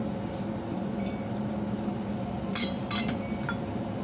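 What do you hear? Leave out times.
Sharp knocks and clicks of kitchen work on a cutting board: a cleaver cracking open a dried monk fruit (luo han guo) and its brittle shell pieces going into a ceramic bowl, over a steady low hum.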